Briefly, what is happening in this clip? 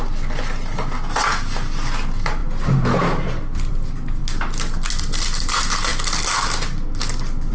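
Cardboard trading-card box being torn open and its wrapped card packs crinkling as they are unloaded and handled: a run of short, irregular rustles, tears and clicks.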